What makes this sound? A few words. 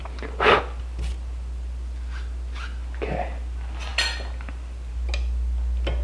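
hand file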